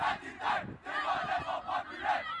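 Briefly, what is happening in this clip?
A football team's players chanting together in a huddle: one long group shout.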